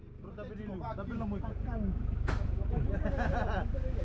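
Voices chattering over the steady low running of a lorry's engine at idle, with one sharp knock about two and a half seconds in. The sound fades up over the first two seconds.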